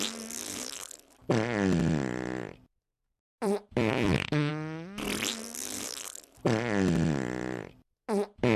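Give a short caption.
A run of fart sounds, short pops alternating with longer buzzy, pitched ones whose pitch wavers and slides.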